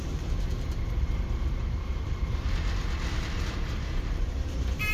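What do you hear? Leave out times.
British Rail Class 139 Parry People Mover flywheel railcar running slowly into its terminus, with a steady low rumble from the cab.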